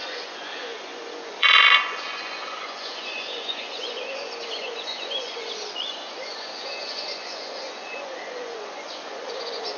Wangeroogeweg, Münster, Germany - Woodpecker vs. metal lamp post
Recording using Zoom H5
Nordrhein-Westfalen, Deutschland, 7 April 2021